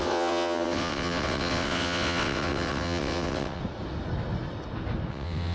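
Freight train's locomotive horn sounding one steady multi-note blast that stops about half a second in, followed by a steady low rumble that eases off toward the end.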